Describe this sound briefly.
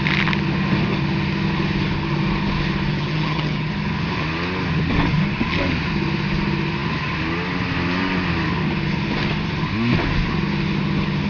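Jet ski engine running at speed, its pitch wavering as the throttle and load change, with short slaps as the hull hits the chop.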